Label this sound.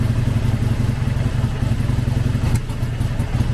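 motorcycle engine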